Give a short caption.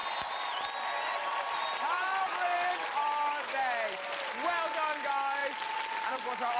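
A studio audience applauding and cheering, with yells and high screams rising above the clapping.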